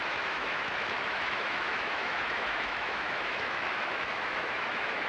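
Television studio audience applauding steadily.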